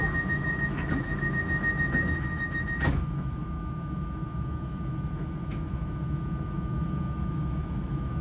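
Z 20900 electric train heard from aboard: a steady rumble with two high, steady whines. A sharp clunk comes about three seconds in, and the higher whine stops at it while the lower one carries on.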